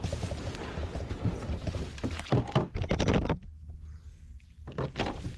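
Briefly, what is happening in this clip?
A plastic kayak being dragged over leaf litter and roots on the forest floor: a rough scraping rumble.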